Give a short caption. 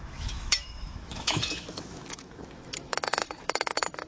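Steel bricklaying trowel tapping and clinking on engineering bricks as they are bedded down into mortar, in quick runs of sharp taps.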